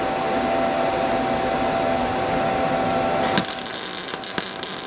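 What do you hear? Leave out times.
MIG welder with gas shielding welding steel exhaust tubes.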